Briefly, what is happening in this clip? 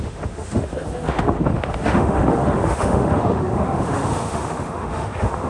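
Boat under way at sea: a steady engine rumble and rushing water, with wind buffeting the microphone in gusts.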